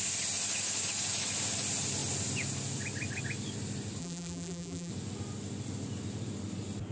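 Mustard paste poured into hot oil in a kadai, sizzling loudly at first and then dying down steadily as the oil cools under the paste.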